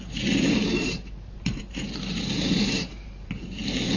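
Steel knife blade pushed along the coarse side of a wet water stone (whetstone): three scraping strokes of about a second each, held at the angle of the grind.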